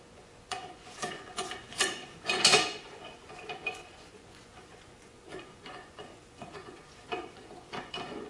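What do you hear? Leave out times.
Steel parts clinking and scraping on a steel bench top as a round steel fitting is set on a steel plate and nudged into place with tongue-and-groove pliers.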